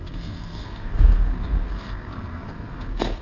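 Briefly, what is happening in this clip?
Steady low rumble of a car driving.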